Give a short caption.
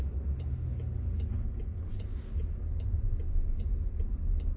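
Low road and tyre rumble inside an electric car's cabin as it rolls slowly through traffic.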